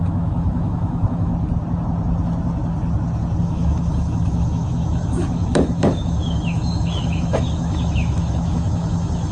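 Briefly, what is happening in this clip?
Steady low engine hum, like an idling vehicle, with a few sharp knocks.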